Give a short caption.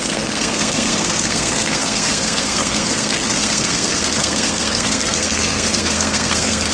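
A pan of Liberian fried cabbage with chicken, smoked pork and shrimp in an oily tomato sauce, sizzling steadily on the heat with a fine, even crackle.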